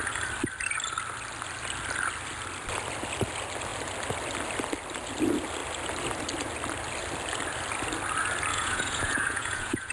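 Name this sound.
stream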